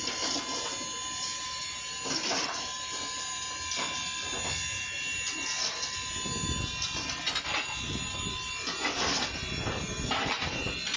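Cab of a steam locomotive standing under steam: a steady hiss with a steady high tone that stops about eight seconds in, and scattered metallic clanks and knocks.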